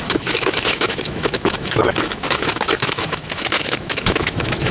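Dry crackling and scratching as the cracked, loosely attached refractory coating and insulation of a furnace lid are broken up and pulled away by hand, with a louder knock about two seconds in.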